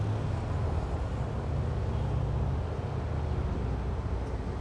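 City street traffic: a steady low engine rumble from vehicles on the road, under a general hum of traffic noise.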